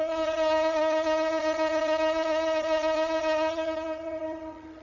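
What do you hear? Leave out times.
Train running on the rails.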